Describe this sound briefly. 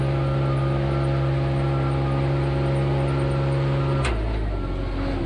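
A locomotive's diesel engine running with a steady drone.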